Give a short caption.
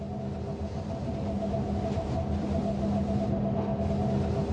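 A train running along the track, heard from the driver's cab: a steady rumble of wheels on rails with slowly gliding whines and occasional sharp clicks.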